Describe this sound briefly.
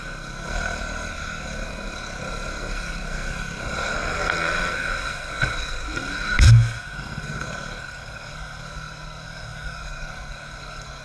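Yamaha WR250F four-stroke single-cylinder dirt bike engine running, its revs rising and falling as it rides a rough forest trail. Sharp knocks and clatter come as the bike hits bumps.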